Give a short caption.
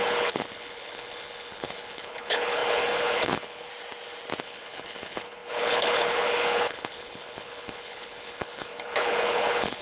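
MIG welding steel exhaust adapters onto a catalytic converter with a Miller Millermatic 140 feeding .030 ER70S-6 wire.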